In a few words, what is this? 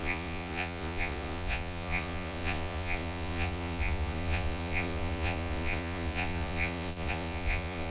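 ticking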